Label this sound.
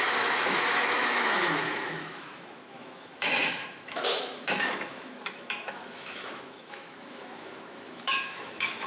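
gas torch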